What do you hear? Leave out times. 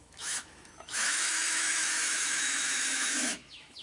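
Cordless drill running in bursts as it bores into the edge of a wooden speaker-box panel.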